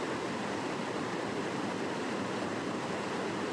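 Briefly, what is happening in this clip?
Mountain stream tumbling over mossy boulders in small cascades: a steady, loud rush of whitewater with no breaks.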